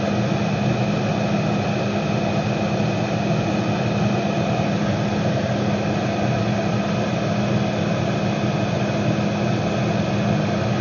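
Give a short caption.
Steady machine hum and hiss with a faint high whine, unchanging throughout, with no distinct events.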